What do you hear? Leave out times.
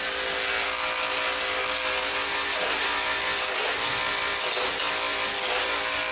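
Electric hair clippers with no guard running with a steady buzz while cutting short hair over a comb.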